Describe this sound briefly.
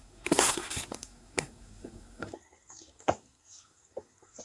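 Clunks and knocks from a car's door and body panels being handled.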